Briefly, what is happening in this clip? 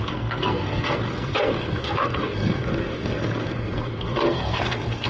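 Farm tractor engine running steadily while pulling a raised tipping trolley that is dumping manure, with irregular sharp knocks and rattles over the hum.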